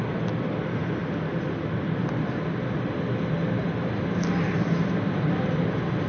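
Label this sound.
light rail train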